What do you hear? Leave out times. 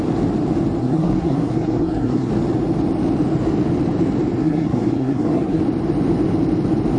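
Steady cabin noise inside a Boeing 737-500 in flight: its CFM56-3 turbofan engines and the airflow over the fuselage, heard from a window seat over the wing as an unchanging low hum with hiss.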